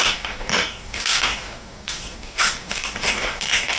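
Shipping packaging being handled: a string of short, irregular crinkles and rustles.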